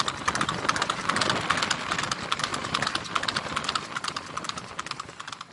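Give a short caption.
Rapid hoofbeats of a horse pulling a two-wheeled racing cart at speed on a paved road, over a steady rush of noise.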